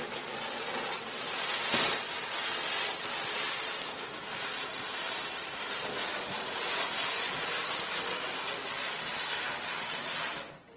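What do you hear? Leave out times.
Noble Fireworks Ground Chakkar Deluxe ground spinner firework hissing steadily as it spins and sprays sparks.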